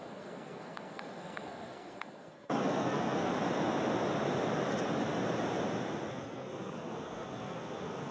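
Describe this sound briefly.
White-water river rushing over rocks in steady rapids.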